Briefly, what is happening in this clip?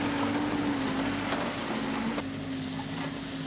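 Backhoe loader's diesel engine running and revving as it pushes and spreads gravel, with the engine note rising and falling.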